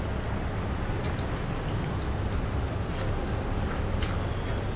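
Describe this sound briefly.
Close-miked chewing of rice and chicken curry, with many short wet mouth clicks and smacks, over a steady low hum.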